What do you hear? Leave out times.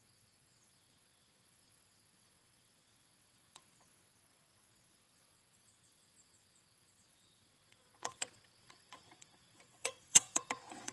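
Steady high-pitched chirring of insects such as crickets.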